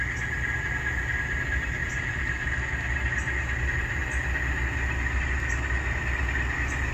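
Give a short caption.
ESU LokSound decoder in an N scale model locomotive playing an Alco diesel engine sound through its small speaker, running steadily as the train pulls freight cars.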